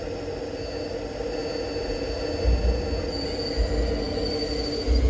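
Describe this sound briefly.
Radio-controlled Liebherr 954 model excavator running: a steady motor hum with a high whine that comes and goes, and a few dull thumps.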